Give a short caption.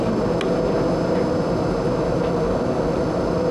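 Steady ventilation hum, with three sharp clicks spread through it.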